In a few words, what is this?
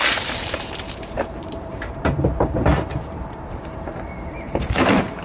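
gravel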